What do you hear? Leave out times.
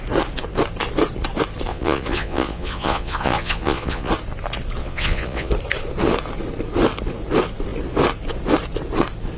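Close-miked biting and chewing of crushed ice coated in matcha powder: a dense, fast run of crackling crunches throughout, with a few louder spells.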